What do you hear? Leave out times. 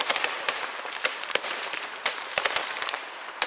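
Aerial fireworks display.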